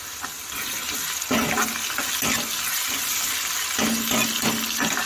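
Sliced onions sizzling in hot oil in a kadhai, with a steady hiss. A steel ladle stirs them, scraping and knocking against the pan in clusters of sharp clicks about a second in and again about three and a half seconds in.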